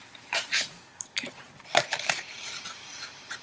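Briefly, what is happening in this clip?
Tarot cards being handled and picked up off a cloth-covered table.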